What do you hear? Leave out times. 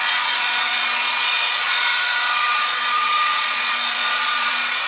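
Small fan motor of a USB computer vacuum cleaner, run off four AAA batteries, switching on and spinning up within a moment to a steady whine with a rushing hiss of air.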